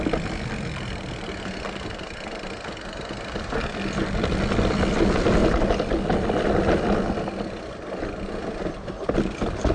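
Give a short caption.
Santa Cruz Heckler electric mountain bike ridden fast down a rough natural dirt trail: tyres rumbling on the ground and the bike rattling and knocking over bumps.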